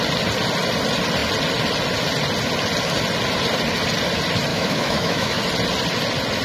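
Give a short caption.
Water pouring steadily over a concrete weir, a constant rush.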